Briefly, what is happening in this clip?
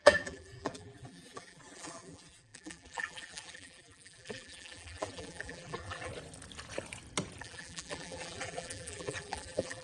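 A wooden spatula stirring and scraping a thick tomato and ground-beef sauce, first in a nonstick skillet.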